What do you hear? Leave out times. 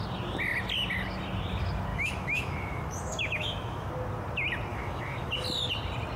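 Dawn chorus of several songbirds: short, sharp chirps and whistles from different birds, coming thick and overlapping throughout, over a steady low rumble of background noise.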